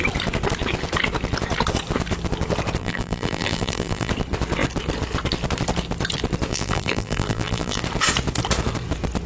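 Close-miked eating sounds: steady, fine wet clicks and smacks of chewing seafood-boil food, with two sharper clicks, the louder one about eight seconds in.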